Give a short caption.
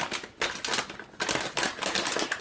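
Plastic snack-mix bag crinkling and crackling in irregular bursts as it is handled.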